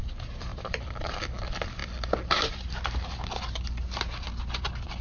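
Album packaging being handled: paper rustling and crinkling with scattered light taps and one sharp click about two seconds in.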